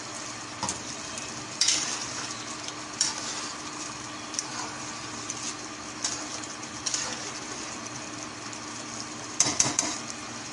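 A large spoon stirring a simmering chicken and potato korma in an aluminium pot, the gravy sizzling steadily under it. Several short scraping knocks of the spoon against the pot come through, the busiest near the end.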